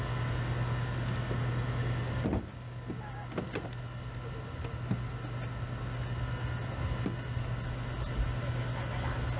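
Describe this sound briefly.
Power unit of hydraulic rescue tools (spreaders and cutters, the jaws of life) running steadily while a crashed minivan's door is cut and spread, with repeated cracks and snaps of metal and glass giving way.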